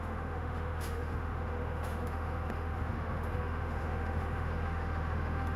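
Steady low mechanical drone of an idling engine, with a few faint ticks scattered through it.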